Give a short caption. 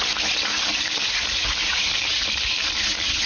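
Hot oil sizzling steadily in a wok as pieces of meat-stuffed eggplant fry, with scattered small pops and clicks.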